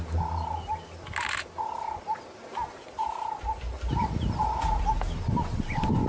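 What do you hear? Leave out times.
Doves cooing.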